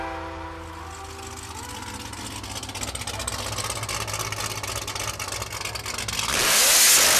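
A car engine running and accelerating, building to a loud rush that is loudest about seven seconds in.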